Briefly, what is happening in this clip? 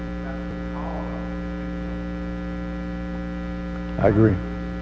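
Steady electrical mains hum.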